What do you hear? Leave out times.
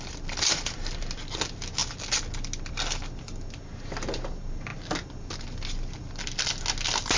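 Plastic packaging crinkling and rustling as it is handled, in a run of short crackles.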